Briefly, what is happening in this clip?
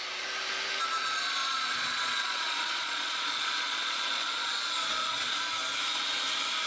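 Electric angle grinder with a cutoff wheel cutting through steel square tubing and its welds, a steady high whine.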